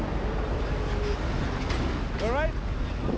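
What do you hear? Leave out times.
Busy roadside: a steady low rumble of motor traffic and engines.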